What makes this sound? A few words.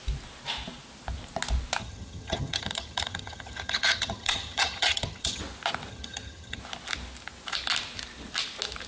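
scissors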